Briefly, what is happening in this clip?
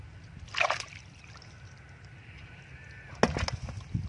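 Hands groping and splashing in shallow muddy water among grass and weeds, with a few short splashy knocks.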